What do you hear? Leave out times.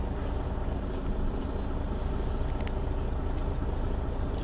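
Mercedes-Benz Citaro city bus engine running steadily.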